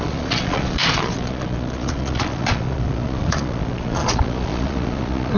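Keys and trackpad of a MacBook laptop being tapped in scattered, uneven clicks, one sharper than the rest about a second in. A short low sound falls in pitch just before the end.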